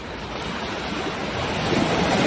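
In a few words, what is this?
ocean waves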